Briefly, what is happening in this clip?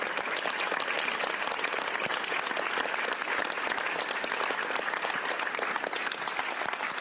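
Large audience clapping steadily and loudly, a dense unbroken applause.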